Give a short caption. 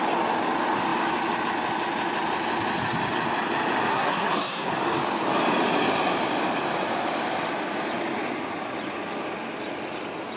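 2015 New Flyer XD40 Xcelsior diesel city buses running close by as they pull in and away from the stop, with several short, sharp air-brake hisses.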